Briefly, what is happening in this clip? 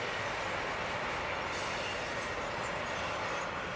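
Freight train's covered wagons rolling past on steel rails, wheels rumbling and clattering.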